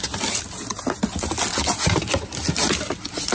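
Cardboard candle boxes being handled and pulled open: scraping and rustling with a few short knocks as candles are taken out of the boxes.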